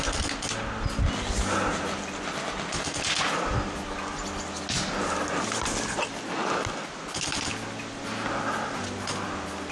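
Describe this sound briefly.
Airsoft guns firing: short bursts of rapid clicking full-auto fire, with single shots between them.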